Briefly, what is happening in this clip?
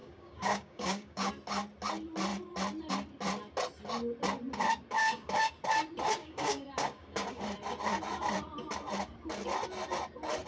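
Hand file rasping in quick back-and-forth strokes on a jungle bolo at its wooden handle, shaping the handle fitting.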